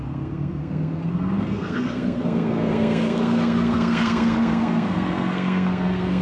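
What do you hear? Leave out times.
Pickup truck engine revved up and held at high revs during a burnout, over the hiss of the spinning rear tires.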